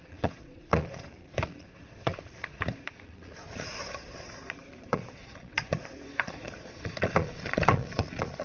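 A spoon stirring rock bun dough in a stainless steel mixing bowl, knocking and scraping against the metal in irregular sharp knocks.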